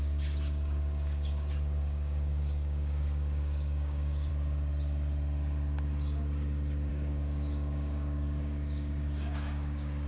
soulaniex: cow shed drone - KODAMA document
31 August, 16:43